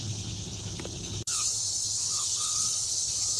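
Steady shrill chorus of crickets and other insects, with a low rumble underneath until an abrupt cut about one and a half seconds in. After the cut come several short whistled calls that rise and fall.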